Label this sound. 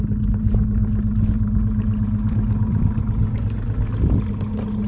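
boat motor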